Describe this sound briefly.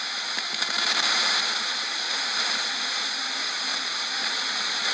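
Eton E10 portable radio's speaker giving out a steady hiss of FM static, with no station coming in.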